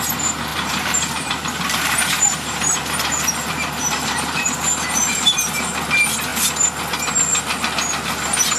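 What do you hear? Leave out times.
Diesel dump truck engine running steadily while the truck raises its tipper bed to unload red gravel, with scattered small clatters of stones.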